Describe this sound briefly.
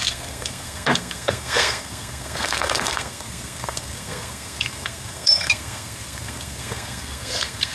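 A folding ladder being handled and opened out: scattered knocks and clicks.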